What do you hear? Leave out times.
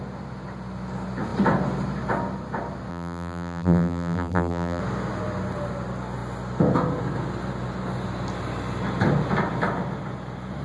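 Wheel loader's diesel engine running steadily, with a series of sharp metallic clanks and bangs as it works.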